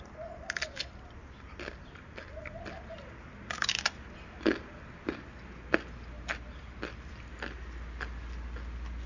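Rabbits chewing lettuce: an irregular scatter of crisp crunches and clicks, thickest in the middle.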